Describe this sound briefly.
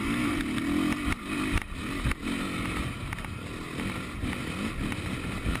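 Honda motocross bike's engine under hard riding, heard from on the bike itself, revving up and falling off again and again.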